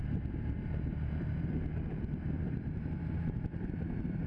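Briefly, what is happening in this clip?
Can-Am Commander XT 1000 side-by-side's V-twin engine running at a steady cruising speed, heard from the driver's seat, with tyre and wind noise from the gravel road.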